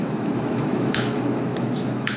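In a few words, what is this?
grilling shellfish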